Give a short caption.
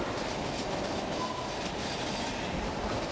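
Freight train of tank cars rolling past close by: a steady rumble of steel wheels on rail, with rhythmic clacking as the wheels pass over the rail joints.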